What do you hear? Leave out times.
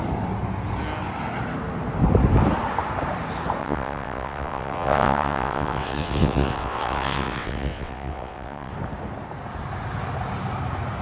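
Interstate highway traffic, semi-trucks and cars passing at speed, tyre and engine noise swelling and fading with each pass.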